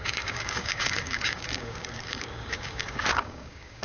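Handling noise from a small RC plane's keychain camera held against clothing: irregular rustling and clicks, with one sharp knock about three seconds in. A voice begins near the end.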